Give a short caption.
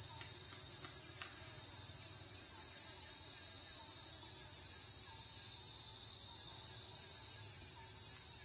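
Steady, high-pitched drone of a chorus of insects, unbroken and even in level.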